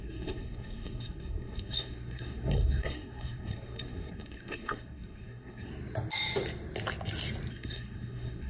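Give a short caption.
Metal fork mashing ripe bananas in a ceramic bowl: soft squelching with irregular clicks and scrapes of the tines against the bowl.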